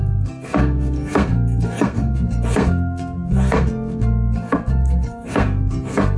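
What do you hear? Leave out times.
Broad-bladed kitchen knife chopping peeled raw potatoes on a white cutting board: about ten sharp chops at an uneven pace.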